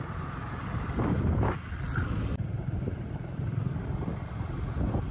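Motorcycle running along the road with wind buffeting the microphone, and a louder rush of noise about a second in.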